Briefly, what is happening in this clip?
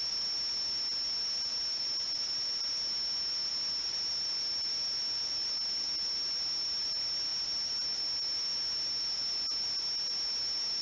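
A steady high-pitched whistle over an even hiss, never changing in pitch or level: noise from the audio channel of an analog FPV video link.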